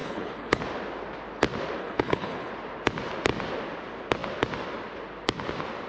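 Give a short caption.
Fireworks going off.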